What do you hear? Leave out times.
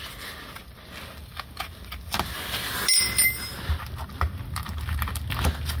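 Scattered metallic clinks, knocks and scrapes at irregular intervals.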